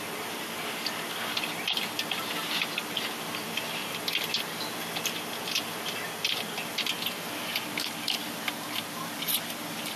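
Bearded dragon chewing a blue hornworm: irregular sharp clicks and smacks of its jaws, over a faint steady hum.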